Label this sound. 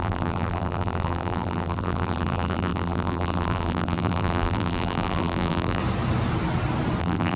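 truck engine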